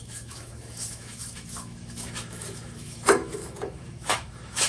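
Screwdriver working the screws on the air filter cover of a Tecumseh four-stroke engine, with faint scraping and a few short light clicks in the second half over a low steady hum.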